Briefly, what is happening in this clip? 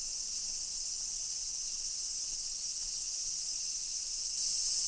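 Summer cicadas singing in a dense chorus: a steady, high, unbroken drone.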